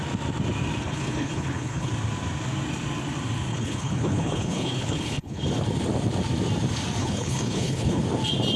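Motorbike ride through a city street: the bike's engine and road noise mixed with wind rushing over the microphone, steady throughout. The sound cuts out abruptly for a moment a little past halfway, then resumes.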